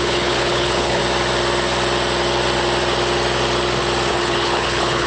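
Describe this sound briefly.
Synchro Shuttle MS65 tractor's diesel engine running steadily under load while driving a rear rotary tiller through the soil.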